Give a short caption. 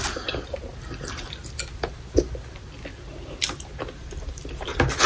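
People chewing and biting into fried chicken wings close to the microphone: scattered crunches and wet, squishy mouth sounds.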